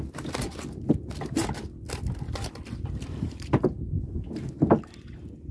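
Small boat at sea: wind rumbling on the microphone and water against the hull, with irregular knocks and scrapes as fishing line and tackle are handled at the boat's side.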